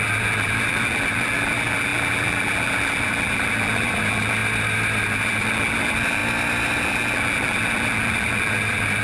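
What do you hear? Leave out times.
Racing kart engine running hard at near-steady high revs.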